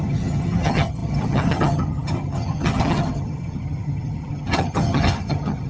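Kobelco hydraulic excavators' diesel engines running steadily, with several short bursts of metallic clanking and knocking as the bucket and arm work in the clay.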